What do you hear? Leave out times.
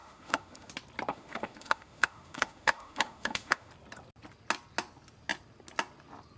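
A hot pot of soup sizzling.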